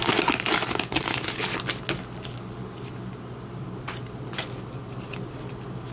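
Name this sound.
card pack wrapper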